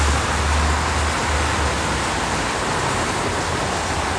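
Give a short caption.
Steady freeway traffic on rain-soaked pavement: a continuous hiss of tyres on the wet road, with the low drone of heavy trucks' engines rising at times. It breaks off briefly a few times.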